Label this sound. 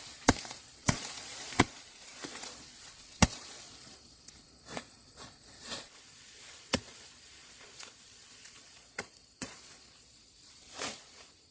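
machete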